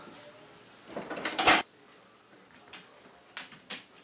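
Kitchen cabinet and dishes being handled. There is a clatter about a second in that ends in a sharp knock, then a few light clicks near the end.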